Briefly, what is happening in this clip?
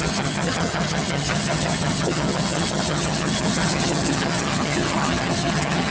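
Great Western steam locomotive moving slowly past, with quick exhaust chuffs over a hiss of steam.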